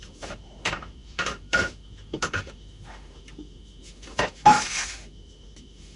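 Steel spatula and metal kitchenware clinking and scraping against an aluminium tray: a string of light sharp knocks, then one louder clatter with a short rattle about four and a half seconds in.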